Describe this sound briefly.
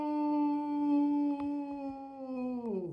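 A man's voice holding one long, howl-like sung note.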